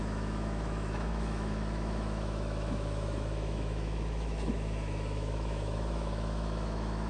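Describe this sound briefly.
Kubota L2501 compact tractor's three-cylinder diesel engine running steadily while the loader bucket works a pile of dirt.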